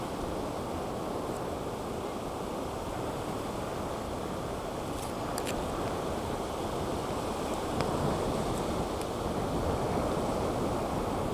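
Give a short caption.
Low surf breaking and washing up a sandy beach: a steady rushing wash of small waves running up the shore.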